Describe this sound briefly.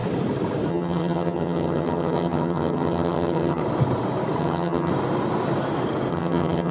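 Miniature steam locomotive running along its track, heard from the riding car: a steady running noise of wheels on rail.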